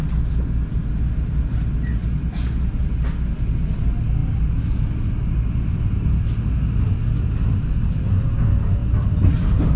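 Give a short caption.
Interior running sound of a JR West 223 series electric train, heard from its motor car: a steady heavy rumble of wheels on rail with scattered clicks and knocks, carrying the abnormal pounding of a flat-spotted wheel.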